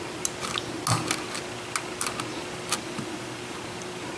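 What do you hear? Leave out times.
Lock pick ticking and scraping against the pins inside a six-pin Assa-Abloy SCD pin-tumbler lock as the pins are worked and set under tension: faint irregular clicks, with a few sharper ones scattered through, over a faint steady hum.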